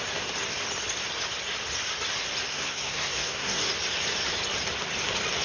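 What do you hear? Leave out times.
A huge murmuration of common starlings passing overhead.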